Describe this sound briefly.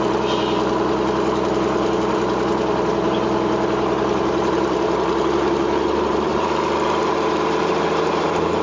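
Ryan Navion's flat-six piston engine and propeller, heard from inside the cockpit. It runs steadily at low power.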